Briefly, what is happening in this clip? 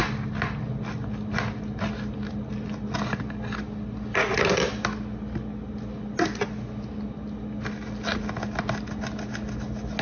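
Kitchen knife sawing through a rolled tortilla wrap on a plate, with scattered sharp clicks and taps as the blade meets the plate. A steady low hum runs underneath.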